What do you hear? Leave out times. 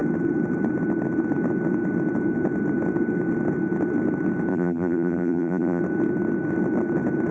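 Boeing 737 jet engines at full power during lift-off and climb-out, heard from inside the passenger cabin: a steady, even roar with a thin constant whine above it.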